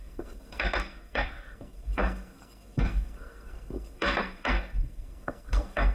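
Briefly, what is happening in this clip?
Rolling pin rolling out dough balls on a kitchen counter: irregular knocks and clacks as the pin is set down, lifted and rolled.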